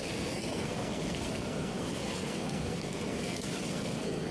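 Steady rushing of river water with wind noise on the microphone, with a few faint soft ticks.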